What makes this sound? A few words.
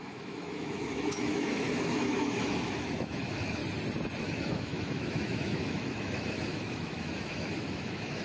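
freight train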